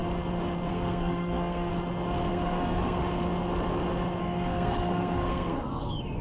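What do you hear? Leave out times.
Brushless electric motor and propeller of a Dragon Wing 300 RC wing, heard from its onboard camera as a steady drone with wind rushing over the microphone.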